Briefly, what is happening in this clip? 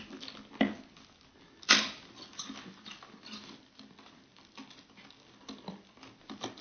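Motorcycle wiring and plastic cable ties being handled and stuffed in behind the front fairing frame: irregular rustles and sharp plastic clicks.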